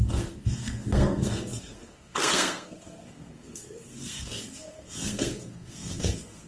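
Hands kneading and rolling bread dough on a floured steel worktop: soft thumps and rubbing as the dough is pressed and turned, with a sharper knock about two seconds in.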